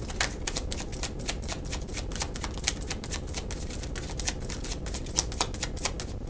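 A deck of tarot cards shuffled by hand: a steady run of quick, crisp card snaps, several a second.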